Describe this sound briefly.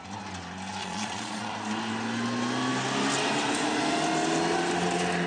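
Rally car, a Mitsubishi Lancer Evolution, accelerating hard on a gravel stage.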